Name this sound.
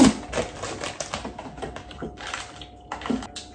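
woman groaning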